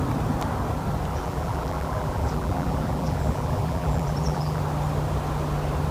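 Outdoor ambience at a pond: a steady low rumble with a low hum joining about three and a half seconds in, and a few faint high bird chirps near the middle.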